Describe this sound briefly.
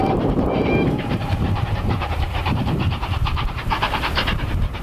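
Steam locomotive passing with a train of coaches: rapid steam exhaust beats over the rumble and click of wheels on the rails.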